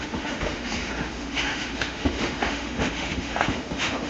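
A basenji puppy and a Shih Tzu–Yorkie mix play-wrestling on carpet: faint, irregular scuffling with short dog sounds scattered through.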